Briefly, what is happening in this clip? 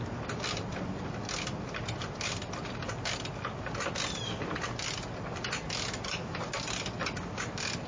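Ratchet wrench clicking in irregular runs as it turns nuts onto bolts, the sharp clicks spread throughout.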